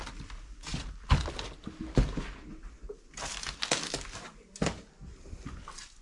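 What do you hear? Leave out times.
Footsteps crunching over broken plaster and debris on a rubble-strewn floor.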